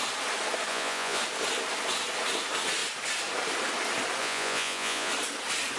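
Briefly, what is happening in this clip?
Muddy water rushing steadily through a widening breach in a sand dam: the outburst flood from an overtopping lake.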